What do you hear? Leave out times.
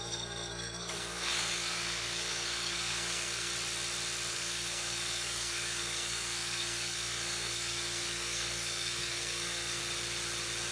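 Compressed air hissing from an air blow gun aimed at a metal fidget spinner to spin it up, with a steady hum underneath.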